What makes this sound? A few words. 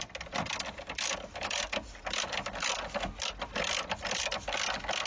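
ratchet wrench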